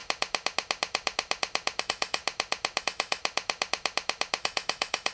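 Homemade TEA nitrogen laser firing repeatedly, its electrical discharges snapping at an even rate of about ten a second as it pumps a dye laser.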